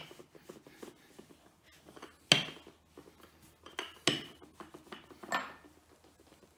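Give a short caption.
Wooden rolling pin rolling out pasta dough on a stone countertop.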